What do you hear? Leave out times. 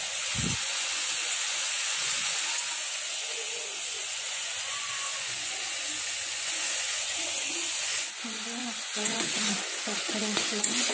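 Prawns, tomato and spice paste sizzling in oil in a kadai, stirred with a metal spatula that scrapes and knocks against the pan.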